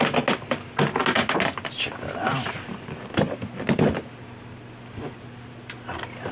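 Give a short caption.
Metal latches of a hardshell guitar case being snapped open.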